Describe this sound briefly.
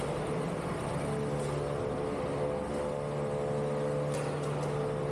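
Combat robots' electric motors whining steadily, several tones at once, with a few faint sharp knocks.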